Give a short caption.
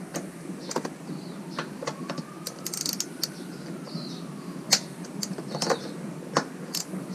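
Irregular metallic clicks and taps of hand tools working the front end of a Suzuki DR650 motorcycle while the front forks are being aligned, over a steady low hum.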